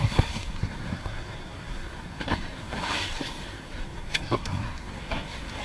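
Lake waves washing and splashing against a concrete pier wall, with wind on the microphone, the wash swelling about halfway through. A few light clicks near the end as a spinning reel is handled.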